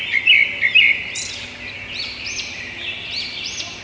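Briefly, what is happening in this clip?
Songbirds chirping and singing in quick, high, repeated phrases.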